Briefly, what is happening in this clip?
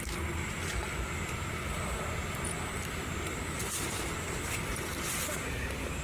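Scattered light knocks and clatters of fish heads and vegetables being handled and put into a clay cooking pot, over a low rumble and a steady, pulsing high-pitched drone.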